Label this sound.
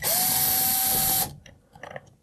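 electric motor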